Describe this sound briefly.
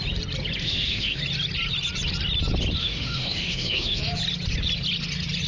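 A flock of budgerigars chattering and warbling nonstop, many high chirps and squawks overlapping into one steady din.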